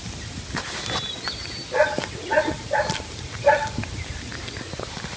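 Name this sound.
puppy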